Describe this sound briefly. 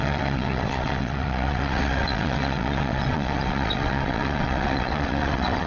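A heavy diesel earthmoving machine running steadily under load, with light metallic clanking over the engine.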